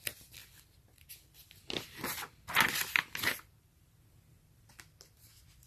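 Paper pages of a paperback picture book being handled and turned: a few light taps, then two crinkly swishes about one and a half and two and a half seconds in, the second the louder.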